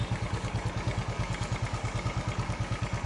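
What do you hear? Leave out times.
Motorcycle engine idling with a fast, even pulse.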